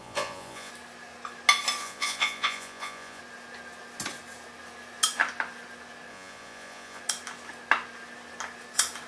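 A wooden spoon scraping food out of a metal skillet into a ceramic mixing bowl, then stirring the mixture in the bowl: scattered, irregular clinks and knocks, a few with a brief metallic ring.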